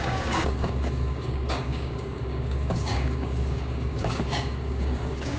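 Kitchen prep noises: about half a dozen scattered knocks and clatters of utensils and containers, the sharpest a little past four seconds in, over a steady low machine hum.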